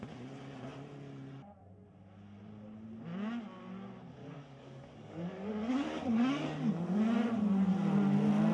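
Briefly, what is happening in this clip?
Rally cars driven hard through a corner one after another, among them a Mitsubishi Lancer Evolution and a Peugeot 106.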